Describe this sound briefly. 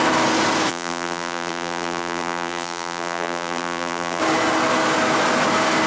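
Cold-rolled ribbed steel bar production line running.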